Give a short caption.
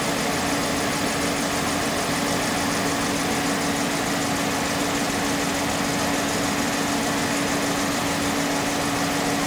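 2003 Hyundai Elantra 2.0-litre four-cylinder engine idling steadily with a misfire on cylinder 3, caused by a leaking intake manifold gasket, with the electric radiator cooling fan running.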